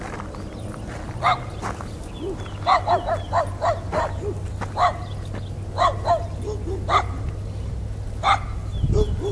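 A dog barking, about a dozen short barks in uneven groups with softer, lower yelps between them, over a steady low hum.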